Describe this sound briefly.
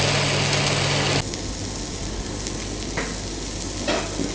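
Water sizzling and steaming on a hot flat-top griddle around a banana-leaf-wrapped parcel, over a steady low hum.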